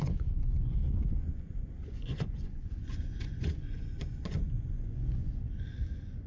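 Off-road vehicle's engine idling with a steady low rumble, with a few sharp clicks and knocks over it.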